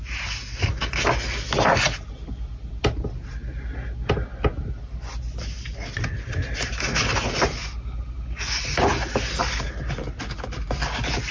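Paper rustling as the pages of a paperback colouring book are turned and handled, in several soft bursts.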